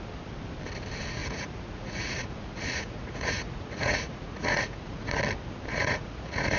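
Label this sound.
crunching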